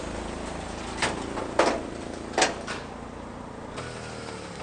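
Steady low hum of a car running, with three sharp knocks between about one and three seconds in.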